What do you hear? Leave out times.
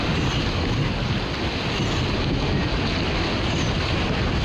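Wind buffeting the microphone over the steady rush of surf and whitewater along a surf boat's hull as it is rowed out through breaking waves.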